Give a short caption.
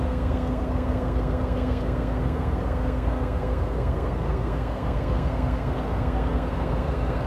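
Union Pacific diesel locomotives running steadily, a constant low engine drone with a steady hum and no change in pitch.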